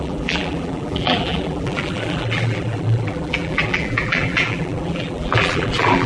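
Small household objects being handled and set down while tidying up: scattered clicks and light knocks, a quick run of five or six clicks about three and a half seconds in and two louder knocks near the end, over a low steady hum.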